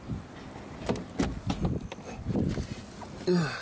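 Someone getting into a car: the driver's door open and a body settling into the seat, with a short, loud thud about three and a half seconds in as the car door is pulled shut. Low voice sounds come and go throughout.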